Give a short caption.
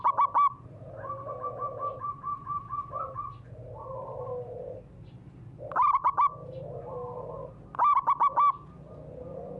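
Zebra dove singing.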